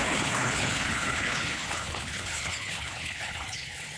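Road traffic noise: a passing vehicle's engine and tyre rumble fading away.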